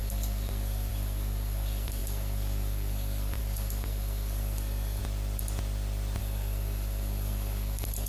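Computer mouse button clicking at an irregular pace, about one click a second, each click setting a point of an outline being traced, over a steady low hum.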